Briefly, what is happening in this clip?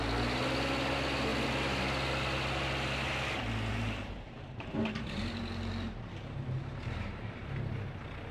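Heavy vehicle engine running steadily.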